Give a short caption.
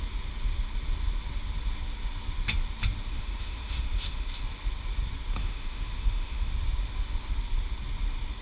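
Steady low background rumble and hum throughout.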